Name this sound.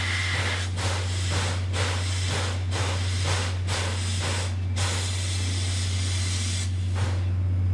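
steam locomotive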